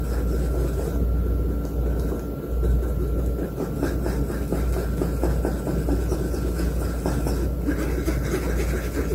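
Wooden spoon stirring and scraping raw eggs against a fine wire-mesh strainer, pushing them through the mesh: a faint, continuous scratching.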